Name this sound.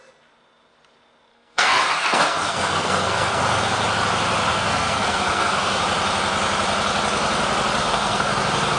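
motorcycle engine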